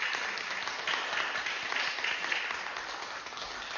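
Applause from a small audience, many hand claps going steadily.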